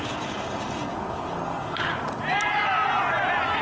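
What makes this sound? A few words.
baseball bat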